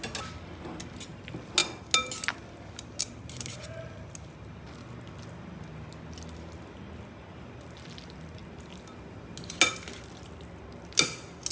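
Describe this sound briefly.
Stainless steel tongs clinking against a glass bowl while tossing cooked spaghetti.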